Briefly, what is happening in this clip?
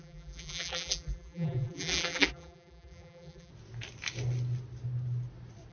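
Membrane being peeled and torn off raw cow tripe (matumbo) by hand in a stainless steel sink: about eight short tearing sounds at irregular intervals.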